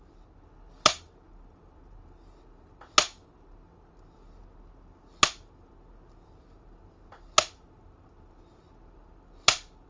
Sound effects > Objects / House appliances
OBJMisc-Blue Snowball Microphone, CU Clapperboard, Hits Nicholas Judy TDC
'And action!', Multiple clapperboard hits.